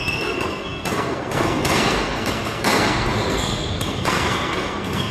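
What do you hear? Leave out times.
Badminton doubles rally: sharp racket strikes on the shuttlecock and feet landing on the wooden court, with short high squeaks of shoes skidding on the floor, echoing in a large hall.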